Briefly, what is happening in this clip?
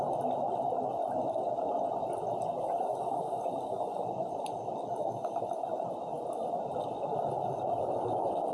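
Muffled underwater rushing and gurgling heard through an action camera's housing below the surface, from scuba divers' exhaled bubbles.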